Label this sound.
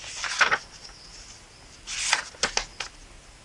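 book pages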